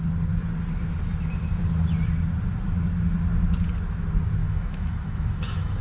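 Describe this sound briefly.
Steady low mechanical hum.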